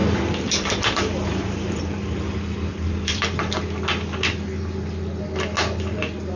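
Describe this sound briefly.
Irregular metallic clinks and taps of hand tools and bicycle crankset parts being handled.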